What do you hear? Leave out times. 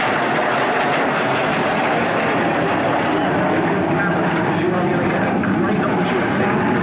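Jet engines of a three-ship formation, a Saab 37 Viggen, a Saab 105 (SK 60) and a Hawker Hunter, passing in a flyby: a loud, steady rush of jet noise with no break.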